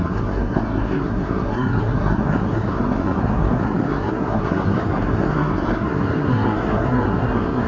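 Steady road noise of a car driving at speed, tyre and engine rumble heard from inside the cabin.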